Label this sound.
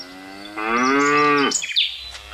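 cow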